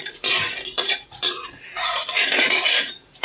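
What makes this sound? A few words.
spatula and pan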